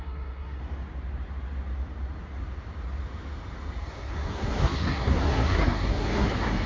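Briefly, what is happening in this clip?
Italo high-speed electric train passing through at speed: a growing rumble as it approaches.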